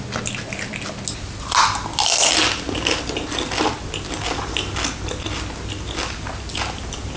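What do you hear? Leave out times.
Close-up eating sounds of a crisp pani puri (golgappa) shell being bitten.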